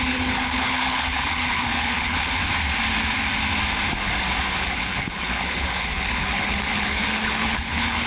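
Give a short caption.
Sport motorcycle riding at speed: a steady rush of wind on the microphone over the engine, whose note rises and falls gently with the throttle.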